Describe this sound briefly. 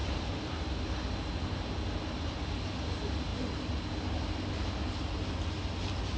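Steady low hum of a stationary SMRT C151B metro train, its ventilation and onboard equipment running while it stands at the platform with the doors open.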